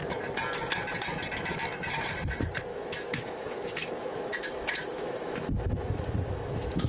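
Light metallic clicks and taps as a stick welder's electrode holder and scrap steel pieces are handled, over a steady hum. A low rumble comes in about five and a half seconds in.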